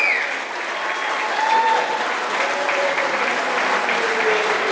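Crowd applauding and cheering, with shouts and whoops over the clapping.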